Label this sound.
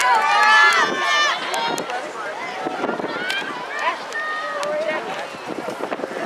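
starting pistol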